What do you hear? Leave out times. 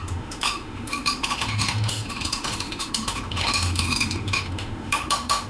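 A metal spoon stirring ice cubes in a tall glass of juice, clinking against the glass and the ice in a quick, irregular series of ringing clinks.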